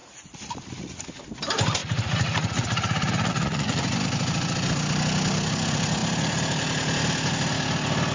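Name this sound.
snowmobile engine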